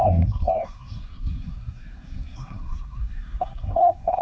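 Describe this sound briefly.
Spotted dove cooing.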